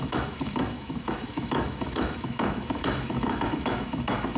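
Baitcasting reel being cranked by hand, winding line off a bulk spool that turns under light wing-nut friction on the spooler, with a light click about twice a second.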